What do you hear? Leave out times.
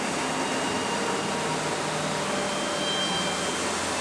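Surf of the incoming tide washing over a sand beach and around rocks: a loud, steady rushing noise.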